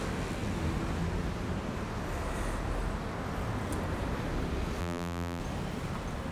Sec., Zhongxing Rd., Wujie Township - At railroad crossing
At railroad crossing, Traffic Sound, Trains traveling through
Zoom H6 MS+ Rode NT4
Wujie Township, Yilan County, Taiwan, 25 July